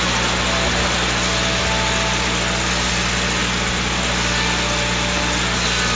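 Aquarium air pump humming steadily, with a constant hiss of bubbling aeration in the fry tub.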